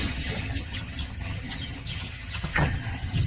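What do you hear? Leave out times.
Close-up eating sounds: mouth and chewing noises and hand-on-plate handling.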